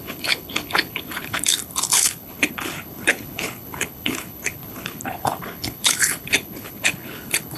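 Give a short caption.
Close-miked eating of a flaky mini croissant: a steady run of crisp pastry crackles and chewing, with several louder crunchy bites scattered through.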